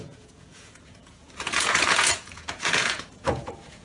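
Tarot cards being shuffled by hand: a longer rustling riffle about halfway through, a shorter one near the three-second mark, then a light knock, likely the deck being squared.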